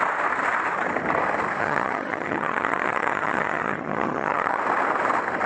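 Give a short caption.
Steady rushing noise of skiing downhill: wind on the helmet-camera microphone mixed with skis sliding over firm groomed snow.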